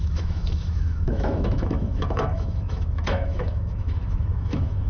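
Round plastic cover being handled and fitted onto the metal fan grille of a heat pump package unit: scraping with a few sharp clicks and knocks, the loudest about one and a half, two and a half and three and a quarter seconds in.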